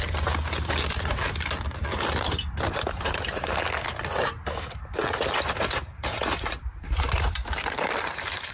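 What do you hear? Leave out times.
Aluminium foil crinkling and rustling in irregular bursts with brief pauses as it is folded by hand around a stuffed bell pepper.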